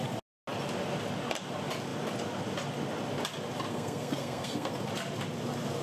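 Busy restaurant kitchen noise: irregular knocks and clatter over a steady hiss. The sound drops out completely for a moment just under half a second in.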